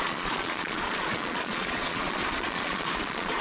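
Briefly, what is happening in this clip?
Steady hiss of running water, with a few faint ticks.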